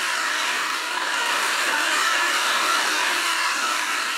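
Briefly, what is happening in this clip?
Ocean drum tilted slowly back and forth, the small beads inside rolling across the drumhead in a soft wash like waves on a shore.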